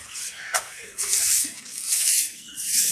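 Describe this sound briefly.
Short grass hand broom sweeping a stone-tiled floor.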